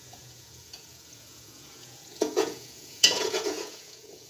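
Metal slotted spoon scraping and clanking against a large aluminium pot as peas in spiced oil are stirred, with a few sharp clatters about halfway in and a louder run of scraping near the end. The oily masala sizzles quietly underneath.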